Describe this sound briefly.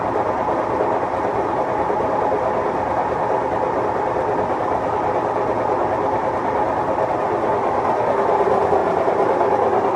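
Maytag Neptune front-load washing machines in their spin cycle.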